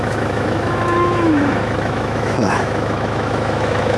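A cow lowing: one rising-and-falling call about a second in, over a steady low hum, followed by a short call that drops in pitch a little past halfway.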